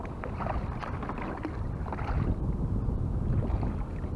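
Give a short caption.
Splashing and short knocks as a hooked speckled trout thrashes at the surface and is scooped into a landing net beside a kayak, with a steady low rumble of wind on the microphone underneath.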